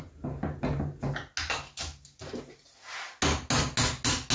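Soft irregular knocks as a stack of sandpaper sheets is handled and set into a steel bench vise, then near the end a small hammer taps on the stack in quick even strikes, about four a second.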